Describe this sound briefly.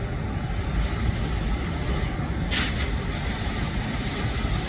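Train hauled by twin WCAG-1 electric locomotives crossing a steel girder bridge: a steady rumble of wheels on the bridge.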